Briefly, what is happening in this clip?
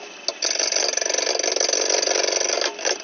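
A 5/8-inch bowl gouge roughing a large, out-of-balance green black walnut blank on a slow-turning wood lathe: an interrupted cut as the gouge knocks off the corners of the blank.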